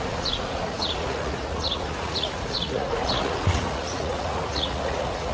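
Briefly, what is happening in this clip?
Pool water sloshing and lapping as a person swims through it.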